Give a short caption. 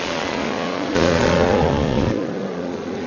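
Two V8 drag cars, a small-block Chevy Nova and a Ford Mustang Cobra, launching at full throttle, heard mostly from a camera on the Cobra. Engines held at steady revs on the line.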